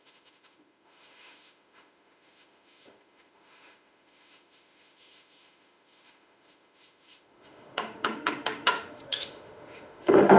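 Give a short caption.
Soft rubbing and rustling of paper towels and plastic sheeting as Evapo-Rust is dabbed onto a cast-iron lathe bed.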